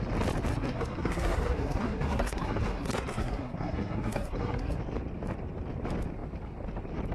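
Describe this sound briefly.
Loud wind buffeting the microphone of a camera mounted on the bonnet of a moving car, with crackling gusts over a low rumble of the car driving on the road.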